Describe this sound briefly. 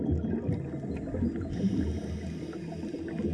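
Muffled underwater sound picked up by a camera held under water.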